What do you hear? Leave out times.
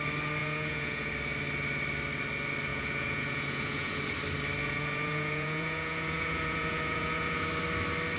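Vintage snowmobile's two-stroke engine running steadily at cruising speed, heard from on board with wind and road noise.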